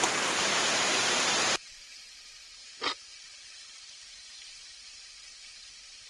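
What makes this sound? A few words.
waterfall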